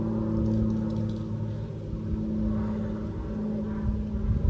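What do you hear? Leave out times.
A steady low motor hum, like an engine running, with faint voices in the background.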